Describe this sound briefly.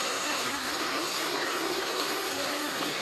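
Radio-controlled scale SA-315B Lama helicopter in flight, its model gas turbine running with a steady high whine over the rotor noise.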